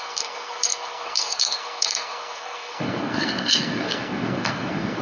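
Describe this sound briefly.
Light kitchen handling.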